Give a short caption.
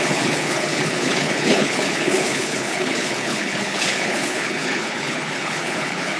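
Tamiya King Hauler RC truck's electric drive whirring steadily as it tows a drawbar road train of trailers over a concrete floor, with the wheels rolling and a few light clicks from the trailers.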